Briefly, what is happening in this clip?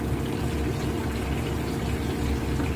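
Several whole fish frying in a pan of hot oil: a steady sizzle as the oil bubbles hard around them.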